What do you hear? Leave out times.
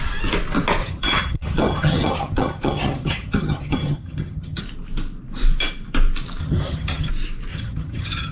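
Dishes and cutlery clinking and knocking together in many quick, irregular clicks.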